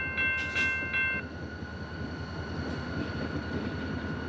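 Railroad grade-crossing warning bell ringing in a steady rhythm of about two and a half strokes a second, then stopping about one and a half seconds in. A low steady rumble carries on underneath.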